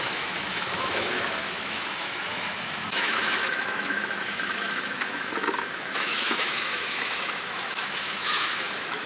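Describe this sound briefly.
Wok stir-frying at a street-food stall: a steady sizzle with repeated sharp metal clinks and scrapes of the spatula.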